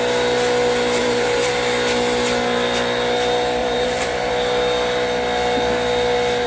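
Grass-cutting engine running steadily, a constant drone.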